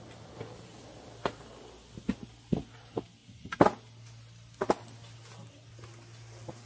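Chairlift boarding station: a steady low hum of the lift machinery, with a scatter of sharp clacks and knocks as skis, poles and the incoming chair rattle. The loudest knock comes about three and a half seconds in.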